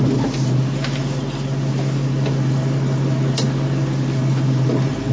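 1967 Ford Mustang's 302 V8 idling steadily, heard from inside the cabin, with one sharp click a little past halfway.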